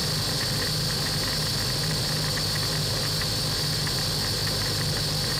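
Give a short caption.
Microlight aircraft engine and propeller running steadily and loud, with a constant high-pitched whine above the engine note.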